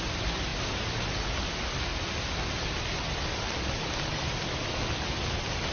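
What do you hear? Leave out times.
Steady rain falling.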